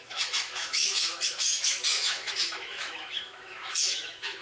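Pet budgerigars chattering in a quick run of harsh, high-pitched squawks, with the loudest single squawk about four seconds in.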